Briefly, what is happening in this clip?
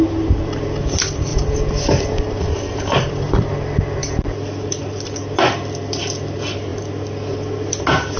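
Cookware being handled on a hob: a run of irregular taps, clinks and knocks of a can, a glass bowl, pans and spoons.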